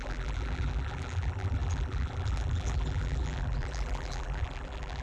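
River water rushing steadily under a loud low rumble that is strongest about one to three seconds in.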